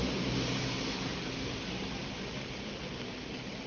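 Steady rushing of fast-flowing floodwater across a road, with a heavy truck's engine running low underneath and fading over the first second or so.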